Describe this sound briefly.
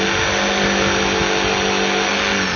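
DeWalt jigsaw running steadily as its blade cuts through the wooden edge of a door along a marked line for the lock hole.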